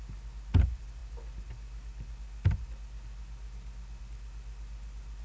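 Two sharp clicks about two seconds apart from operating the computer, over a steady low electrical hum.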